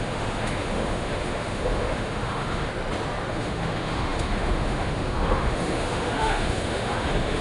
新建國市場, Taichung City - New large market
Walking through the market